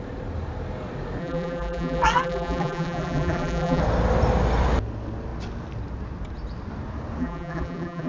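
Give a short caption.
Calico cat meowing in short calls.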